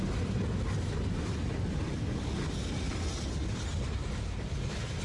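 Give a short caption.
Freight train cars rolling past on the rails, a loud steady rumble of wheels on track that holds through the whole passage.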